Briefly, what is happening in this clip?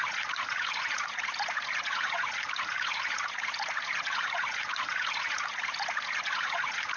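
Gently flowing water trickling steadily, with a fine patter of small droplet ticks.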